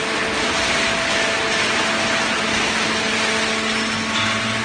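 Fully automatic horizontal hydraulic waste-paper baler running: a steady mechanical din from its hydraulic pump and motor, with a few steady hum tones. A lower hum comes in about four seconds in.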